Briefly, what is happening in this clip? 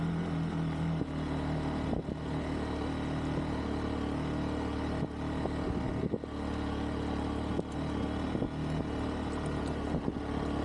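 Hero Xpulse 200 4V's single-cylinder engine running steadily under way on a rough, rocky dirt track, holding an even pitch throughout.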